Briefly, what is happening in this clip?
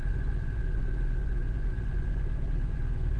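MerCruiser 3.0 L four-cylinder sterndrive being started after winter storage, out of the water on flush muffs.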